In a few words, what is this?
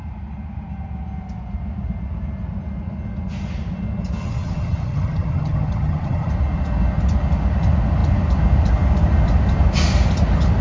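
train horn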